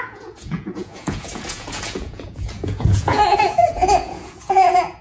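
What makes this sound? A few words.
child laughter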